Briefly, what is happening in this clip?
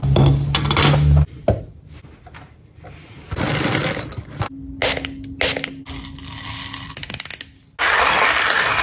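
A string of short, separately cut handling sounds from preparing coffee with a hand grinder: brief hisses of a spray bottle misting the beans, and clicks and clinks of metal grinder parts and beans, broken by abrupt silences.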